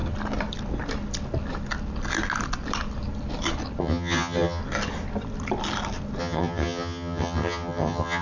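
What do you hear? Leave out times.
People eating by hand close to the microphone: chewing and biting, with many short mouth and finger clicks scattered irregularly.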